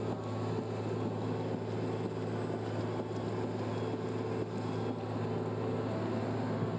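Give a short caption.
Diesel engine of a Komatsu PC1250 hydraulic excavator running steadily, a constant low drone heard from the operator's cab.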